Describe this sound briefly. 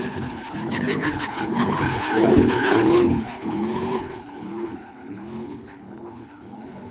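Car doing donuts.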